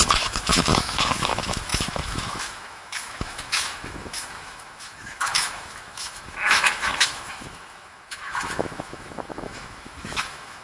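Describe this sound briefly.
A child's small bicycle rattling and scraping over a tiled floor in irregular bursts of clicks and scuffs.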